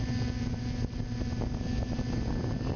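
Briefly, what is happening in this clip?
DJI F550 hexacopter's six electric motors and propellers humming steadily in flight, with wind rushing over the onboard camera's microphone.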